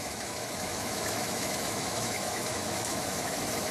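Pork sizzling on a hot electric grill plate, a steady hiss.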